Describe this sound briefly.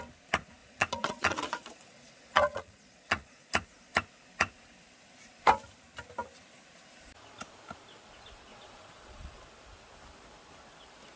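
Wooden poles being chopped.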